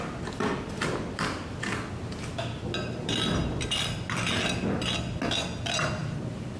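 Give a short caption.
A small flat hand tool scraping and smoothing wet cement mix packed in a plastic bucket mould.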